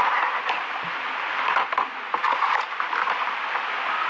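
Small cardboard medicine carton being opened by gloved hands and the cream tube slid out: irregular crackles and clicks of the paperboard flaps.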